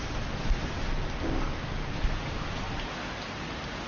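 Steady rain-like rushing noise with a few short low thuds, dropping to a quieter, steadier hiss about three seconds in.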